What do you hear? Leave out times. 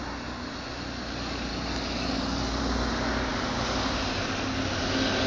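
Ambulances and cars driving past, without sirens.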